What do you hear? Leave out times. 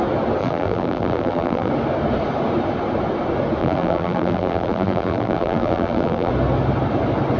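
Double-decker bus interior heard from the upper deck: steady engine and road rumble, with occasional knocks and rattles.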